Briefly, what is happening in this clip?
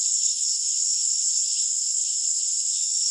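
Chorus of crickets, a continuous high-pitched trilling that stays level throughout.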